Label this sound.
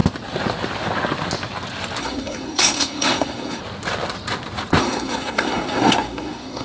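tent fabric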